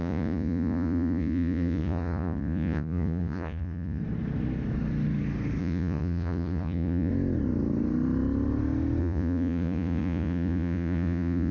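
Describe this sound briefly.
Aprilia SXV supermoto's V-twin engine at race pace on track, heard onboard: the revs climb again and again and fall sharply several times as the bike accelerates and brakes for corners.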